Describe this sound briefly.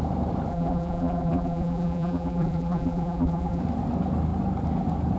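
An engine idling steadily, a constant low hum.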